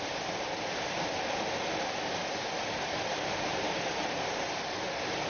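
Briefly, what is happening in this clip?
Steady hiss of compressed-air spray guns spraying spray-chrome (silvering) chemicals onto a large form, with a faint steady hum underneath.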